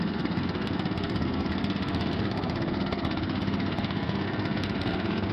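Wheel Horse C120 garden tractor's 12 hp single-cylinder Kohler engine running steadily while the tractor drives slowly on the dirt pulling track.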